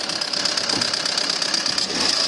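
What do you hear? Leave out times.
Opel 1.6 Twinport Z16XEP four-cylinder petrol engine running, with a rapid, steady knock from around the intake manifold that the owner suspects comes from the swirl flaps or the EGR valve.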